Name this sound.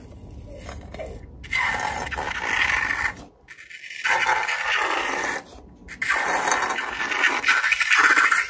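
slime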